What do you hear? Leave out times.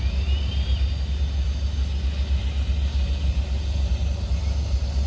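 Offshore racing powerboats' big engines idling with a deep, steady, pulsing rumble as the boats move slowly through the harbour.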